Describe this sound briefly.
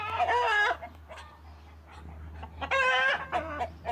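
Chickens clucking and a rooster crowing, with calls repeating over and over.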